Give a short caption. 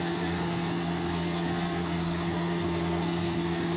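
Yamah DC105 Plus tracked rice combine harvester running steadily while cutting and threshing rice: a constant engine hum with an even din of machinery over it.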